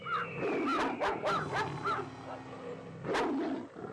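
A dog barking and yipping: a quick run of short, high yips in the first two seconds, then one louder bark a little past three seconds.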